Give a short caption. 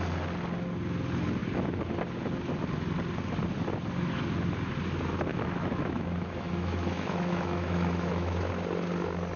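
Sikorsky CH-53K King Stallion heavy-lift helicopter hovering low overhead, its rotor and engines making a steady, loud noise with a low hum underneath.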